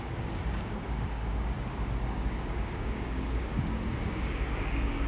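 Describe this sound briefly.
Steady low rumble of motor vehicles running, with a constant hiss of traffic noise over it.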